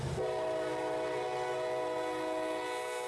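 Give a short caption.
Norfolk Southern diesel locomotive approaching with its engine running, sounding a chord horn in the grade-crossing pattern: long, long, short, long.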